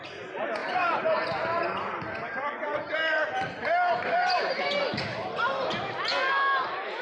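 A basketball dribbled on a hardwood arena court, repeated sharp bounces under the talk of nearby spectators.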